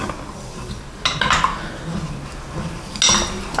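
Wooden spoon stirring fruit-filled sangria in a glass pitcher, knocking and clinking against the glass in two short spells, about a second in and again near the end.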